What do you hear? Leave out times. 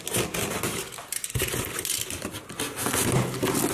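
A cardboard shipping box being opened by hand: packing tape slit and pulled off, cardboard flaps rustling and scraping, and small cardboard boxes of markers knocked and lifted out.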